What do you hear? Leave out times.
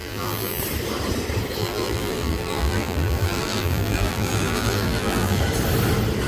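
Double-stack intermodal well cars of a freight train rolling slowly past, making a steady low rumble of steel wheels on the rails.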